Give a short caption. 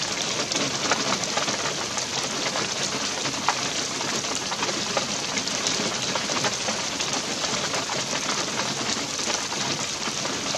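Light rain falling steadily in a pine forest: an even hiss with scattered ticks of single drops.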